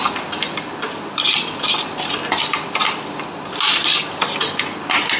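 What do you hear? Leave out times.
Silicone spatula stirring and scraping a spice-and-sauce paste against a disposable aluminium foil tray.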